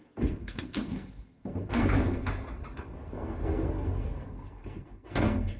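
Lift's sliding doors closing: clicks and knocks, then a heavy thud about two seconds in, followed by a steady low rumble and another bang near the end.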